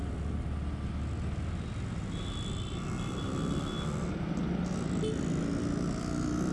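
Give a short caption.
Motorcycle riding through city traffic: steady engine and road noise with wind on the microphone, and other vehicles' horns tooting briefly a few times.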